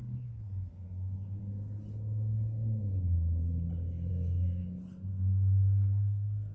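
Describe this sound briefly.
Low rumble of a motor vehicle engine.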